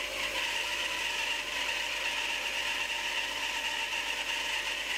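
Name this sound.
bandsaw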